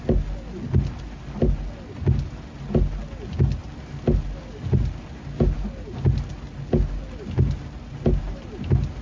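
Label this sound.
windshield wipers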